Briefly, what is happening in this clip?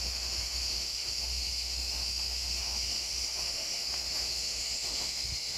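Cicadas buzzing in a continuous high-pitched chorus, with a low rumble underneath.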